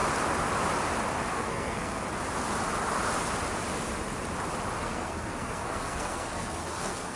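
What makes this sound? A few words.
rushing noise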